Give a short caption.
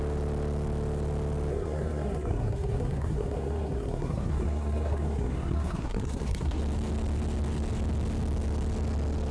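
Cessna 172's piston engine and propeller droning steadily in flight, heard from inside the cabin.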